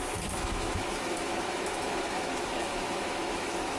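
Hot pan food sizzling steadily with a fine crackle, with a dull low knock of tongs and skillet being handled about half a second in.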